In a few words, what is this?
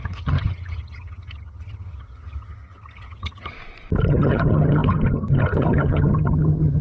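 bubbles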